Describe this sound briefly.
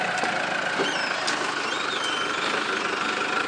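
Diesel engine of farm machinery running steadily, with a steady whine over the engine note.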